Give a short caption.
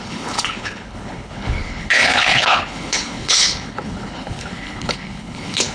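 Raw eggs cracked open one after another by tapping them with a table knife.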